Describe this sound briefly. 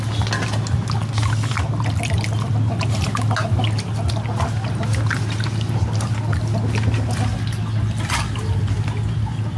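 Fresh vegetables being washed by hand in a steel bowl of water: water splashing and dripping as leaves and cucumbers are swished and lifted out, in many short irregular splashes.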